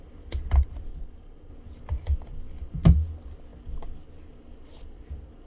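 Gloved hands handling and opening small trading-card boxes: scattered sharp clicks and taps, the loudest about two and a half seconds in.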